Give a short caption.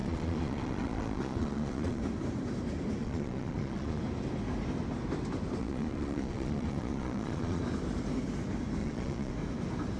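Freight train of tank cars rolling past close by.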